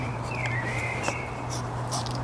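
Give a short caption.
European hedgehog eating.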